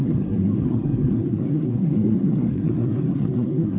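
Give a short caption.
Steady jet-engine rumble inside the cabin of a Boeing 767-400ER as the airliner taxis, heard from a window seat behind the wing.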